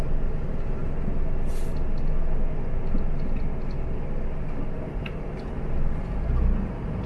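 Steady low rumble of a car driving, road and engine noise.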